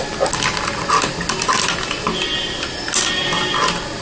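Spoon stirring a glass of iced thandai: faint, scattered clinks and taps of the spoon and ice cubes against the glass, with one sharper clink about three seconds in.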